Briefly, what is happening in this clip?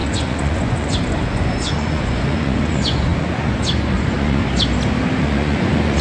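Sparrows chirping.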